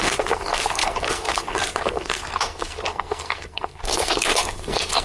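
Crunching and chewing of crisp food: dense, irregular crackling crunches with a brief lull about three and a half seconds in.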